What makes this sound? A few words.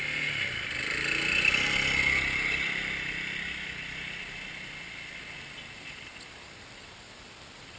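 ATV engine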